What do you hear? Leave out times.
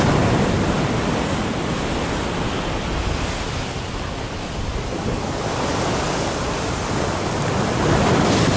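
Ocean surf breaking on a beach.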